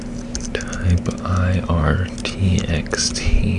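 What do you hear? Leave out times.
Computer keyboard typing: scattered key clicks as a command is entered, under quiet mumbled speech and a steady low hum.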